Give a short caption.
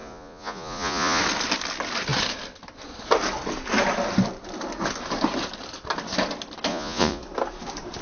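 Plastic bag crinkling and foam packing creaking in irregular rustling bursts as a heavy network switch chassis is lifted out of its packaging.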